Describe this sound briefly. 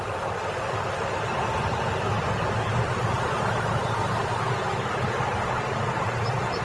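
Steady splashing of a small rock waterfall mixed with the low hum of cars idling and moving in traffic at a busy intersection.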